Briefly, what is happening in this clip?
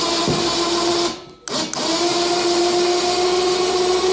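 Lifting motor of a powered round-bale trolley running with a steady whine as it tilts a round bale of hay up onto the trolley.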